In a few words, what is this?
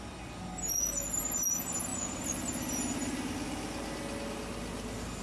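traffic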